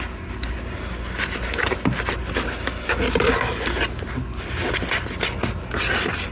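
A spoon stirring a thick shaving-cream slime mixture in a bowl: soft, irregular scrapes and squelches.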